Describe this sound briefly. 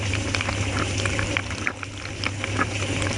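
Water jets spraying and splashing inside a running dishwasher, heard from within the wash tub, over a steady low hum.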